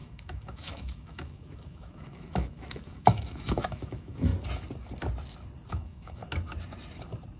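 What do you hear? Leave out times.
Electrical tape being peeled off the roll and wrapped around soldered wire splices.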